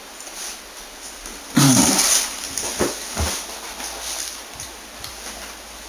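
A man's voiced "mmm" falling in pitch about one and a half seconds in, followed by a few short, faint sounds from his mouth and throat, made while he eats a polvorón.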